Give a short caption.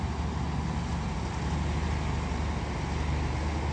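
Diesel engines of a crawler bulldozer and a tipping dump truck running together, a deep steady rumble that swells and eases several times as the machines take and drop load.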